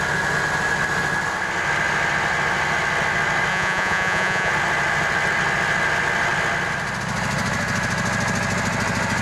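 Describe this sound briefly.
Small diesel engine driving a rice milling machine (huller and polisher), running steadily with a low rumble and a steady whine from the mill. The sound changes abruptly a few times as one shot cuts to the next.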